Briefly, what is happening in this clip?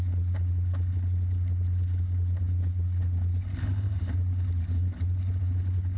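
Off-road go-kart's small engine running steadily as the kart drives, very loud and low, heard through a handlebar-mounted action camera.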